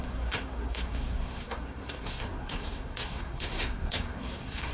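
Tarot cards being shuffled by hand: a string of faint, irregular clicks as the cards slap together.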